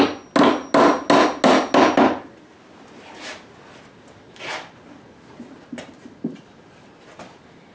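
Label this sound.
knocking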